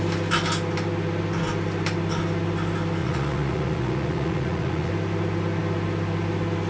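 Microwave oven running with a steady low mains hum, a few faint clicks over it.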